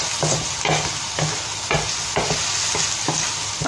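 Chopped onions sizzling in melted ghee in a clay tagine while they are stirred, with a steady frying hiss and several sharp taps and scrapes of the spoon against the clay.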